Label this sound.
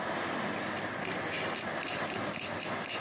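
bolt and bracket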